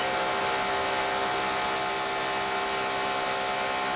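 NASCAR Nationwide Series stock car V8 engine running flat out in the draft, a steady drone whose pitch does not change, picked up by a car-mounted camera.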